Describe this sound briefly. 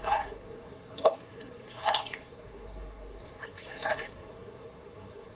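Water poured in a thin stream from a jug into a stainless steel saucepan of orange juice, trickling faintly with scattered drips and small splashes.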